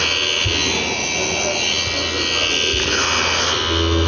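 Tattoo machine with a cartridge needle buzzing in short spells over a steady low hum while pulling a line on practice skin.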